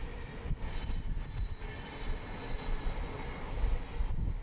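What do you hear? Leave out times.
English Electric Class 37 diesel locomotive passing at line speed with two unpowered Class 322 electric units in tow.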